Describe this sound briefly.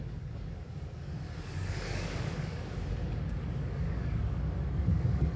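A car's engine and road noise, a low rumble that grows gradually louder as the car pulls away from the lights and picks up speed.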